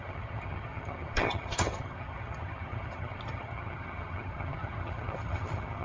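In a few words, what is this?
traffic noise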